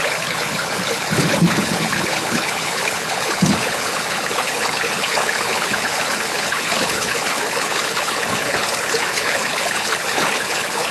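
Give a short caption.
Shallow creek water running steadily over rocks.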